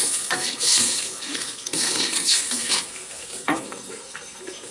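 A spatula stirring and scraping in an aluminium wok of sautéed spices with a little coconut milk, the liquid sizzling. Several sharp scrapes against the pan, the sizzle dying down toward the end.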